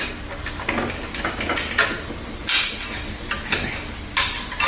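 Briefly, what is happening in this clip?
Metal clicks and clinks as the E-clutch feed pipe is worked out of a ZF5HP24 automatic transmission case.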